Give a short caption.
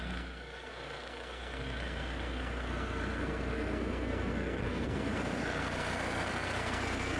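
2019 Hyundai Tucson's CRDi four-cylinder diesel engine idling steadily.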